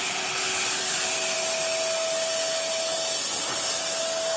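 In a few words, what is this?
carpet cleaner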